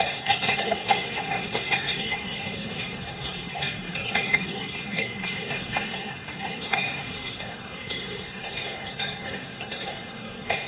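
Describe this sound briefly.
Swiss cowbells worn by a herd of grazing cows ring irregularly, with several bells of different pitch clanking and overlapping as the animals move.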